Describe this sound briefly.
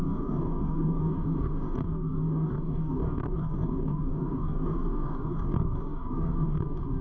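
Harley-Davidson V-twin engine running steadily while riding, heard from the rider's seat behind the fairing windscreen with road noise.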